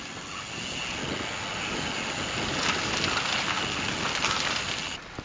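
Wind rushing over the camera microphone, with tyre noise from a bicycle rolling on a wet, gravelly lane. It builds over the first couple of seconds, holds steady, and cuts off abruptly about five seconds in.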